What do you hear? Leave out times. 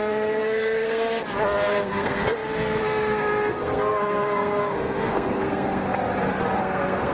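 600 cc motorcycle engine accelerating through the gears.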